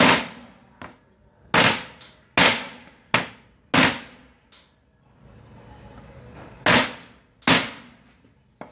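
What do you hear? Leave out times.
A cleaver chopping raw duck into pieces on a round wooden chopping block.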